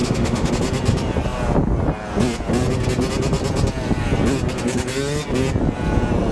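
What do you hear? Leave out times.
Dirt bike engine revving up and falling back again and again while being ridden, with other dirt bikes running alongside.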